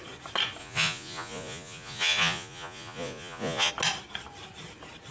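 Wooden rolling pin rolling out a stack of flour-dusted dough sheets on a counter: soft rubbing, broken by three pairs of sharp knocks about a second and a half apart.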